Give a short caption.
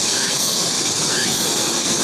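Steady, high-pitched insect chorus.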